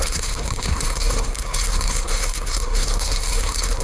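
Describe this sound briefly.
Mountain bike ridden over a dirt trail: a continuous rattle and clatter of the bike over bumps, with wind buffeting the microphone as a steady deep rumble.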